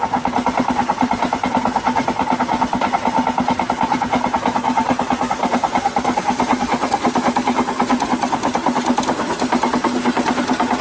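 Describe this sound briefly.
Belt-driven machinery running steadily: an electric motor spinning a heavy flywheel that drives an alternator by V-belts, with a water pump running. A steady hum with a fast, even ticking over it.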